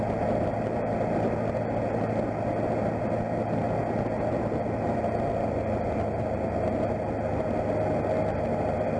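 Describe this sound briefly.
Motorcycle engine running steadily at cruising speed, heard from a camera mounted on the bike, over a steady rush of wind and tyre noise on a wet road.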